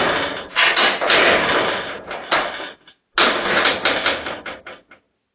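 Squeaky basement door being worked open and shut: creaking and scraping broken by several sudden knocks. It pauses briefly about two and a half seconds in, then creaks and rattles again before dying away.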